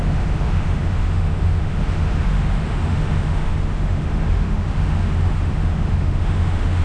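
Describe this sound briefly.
Isuzu Erga city bus driving on a wet road, heard from the driver's seat: a steady low drone of engine and road noise with tyre hiss from the wet tarmac.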